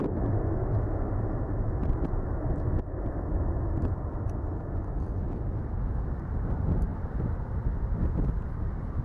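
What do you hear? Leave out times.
Boeing 767 jet engines at takeoff power as the airliner lifts off, a loud roar that slowly fades as it climbs away.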